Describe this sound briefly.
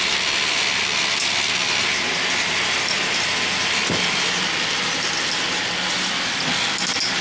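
K'nex ball machine running: a steady hum of its lift motors and chains, with scattered clicks and clacks of plastic balls rolling through the tracks and gates.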